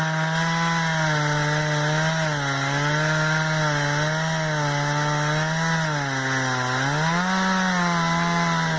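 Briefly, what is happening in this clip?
Two-stroke chainsaw in a chainsaw mill idling.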